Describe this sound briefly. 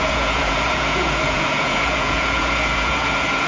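A loud, steady mechanical drone: a deep rumble under a constant high whine and hiss, unchanging throughout, typical of a motor-driven fan or blower running.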